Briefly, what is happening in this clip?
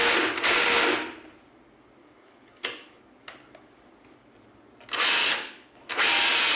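Makita DHR243 18 V cordless rotary hammer run in trigger bursts.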